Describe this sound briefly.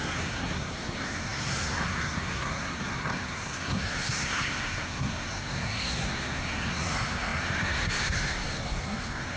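Crickets chirping steadily.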